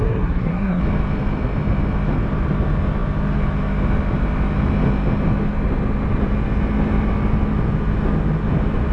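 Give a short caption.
Yamaha YZF-R3's parallel-twin engine running steadily at cruising speed, with wind rushing over the microphone.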